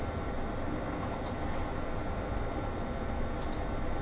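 A few faint computer mouse clicks, in two small pairs, over quiet room noise.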